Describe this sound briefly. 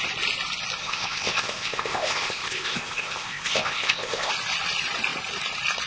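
Shallow, muddy water trickling and splashing.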